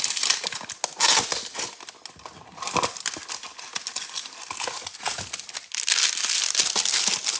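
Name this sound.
plastic wrapper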